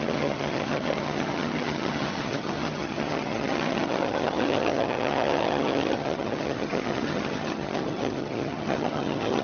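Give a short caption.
Freight train of auto-rack cars rolling past.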